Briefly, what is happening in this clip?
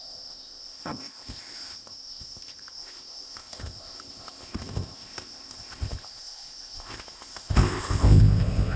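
A steady high-pitched drone of insects in the forest, with a few small clicks.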